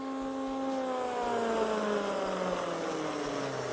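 Cooperage stave-shaping machine, its rotating cutter knives and rollers running with a steady hum; about a second in the pitch starts to fall steadily as the machine winds down.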